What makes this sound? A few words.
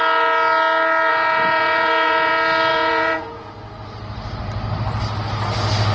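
diesel train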